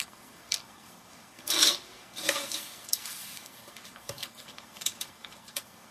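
LEGO plastic pieces being handled and pressed together by hand: scattered light clicks and taps, with a couple of louder rustles about one and a half and two and a half seconds in.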